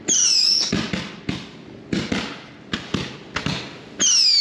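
Whistling firework rockets launching: two loud whistles that fall in pitch, one just after the start and one near the end. A string of sharp pops and cracks runs between them.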